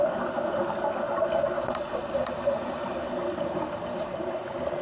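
Underwater ambience picked up by the camera: a steady watery hiss, with two sharp clicks about two seconds in.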